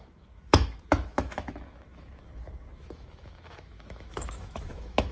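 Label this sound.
squeaky toy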